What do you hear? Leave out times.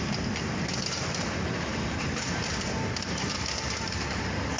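Frog-fishing arcade game running, its turntable of plastic frogs turning with a steady, dense mechanical clatter.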